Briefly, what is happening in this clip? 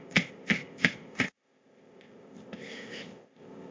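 Chef's knife chopping vegetables on a wooden cutting board.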